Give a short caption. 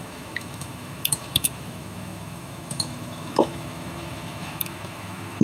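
Scattered faint clicks of a computer mouse and keyboard keys, irregularly spaced.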